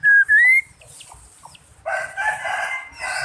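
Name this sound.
rooster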